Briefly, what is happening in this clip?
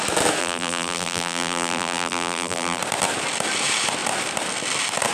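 Many fireworks going off at once: a continuous crackle of pops and bangs.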